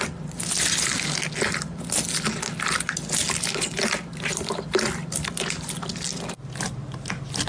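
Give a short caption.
Hands squeezing and pressing slime.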